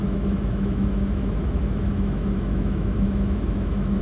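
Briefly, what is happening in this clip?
Argo Dwipangga passenger train running.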